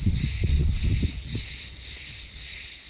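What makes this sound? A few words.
cicada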